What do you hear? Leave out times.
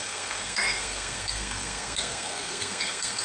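A spoon clinking and tapping against small bowls and the rim of an aluminium kadhai as tomato sauce is spooned into the vegetables.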